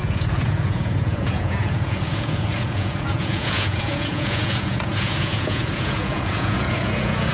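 Steady low engine rumble of nearby street traffic, with a few faint clicks and knocks over it.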